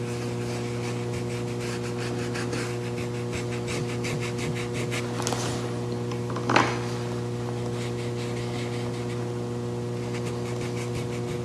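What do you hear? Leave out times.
Steady electrical hum, with faint rubbing of fingers and a paintbrush on paper and a few brief taps.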